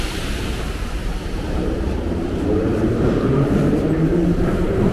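Metro train heard from inside the car: a steady low rumble with a motor hum that grows louder from about two seconds in as the train gets under way.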